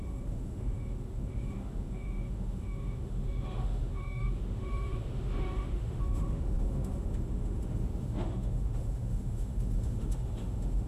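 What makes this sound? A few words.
backup alarm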